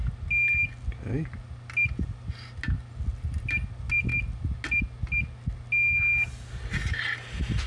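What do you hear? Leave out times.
Multimeter continuity tester beeping as test probes are touched to points on a circuit board, the beep sounding each time the probes find a closed connection. A series of short, irregularly spaced single-pitch beeps, the last held longer, with light clicks of the probe tips.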